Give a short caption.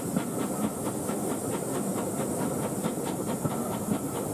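Steam-hauled train running, heard from an open carriage window: a steady hiss of steam over the rumble and rattle of the moving train.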